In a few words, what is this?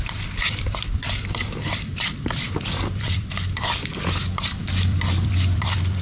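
utensil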